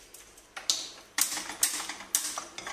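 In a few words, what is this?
kadhai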